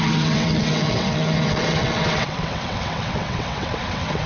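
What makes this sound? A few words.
hovercraft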